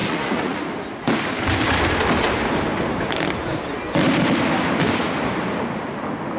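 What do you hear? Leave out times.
Aerial firework shells bursting.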